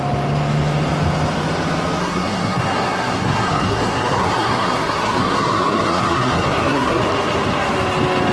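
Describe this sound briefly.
Sur-Ron electric dirt bike's motor and drive whining, the pitch rising and falling with road speed, over tyre hiss on a wet road.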